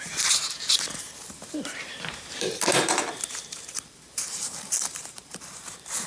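Fingers handling and pressing the paper pages of a 1586 book: irregular rustles and crinkles of paper, the loudest about two and a half seconds in.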